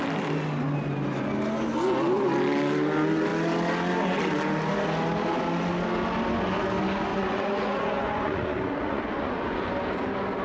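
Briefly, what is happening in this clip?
High-performance car engines running hard on a race track, their pitch rising and falling as they accelerate and change gear, with more than one car heard at once.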